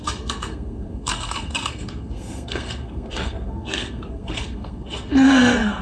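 A run of soft, quick clicks and taps, a few a second, then about five seconds in a man's short, loud vocal outburst that falls in pitch, as in a laugh.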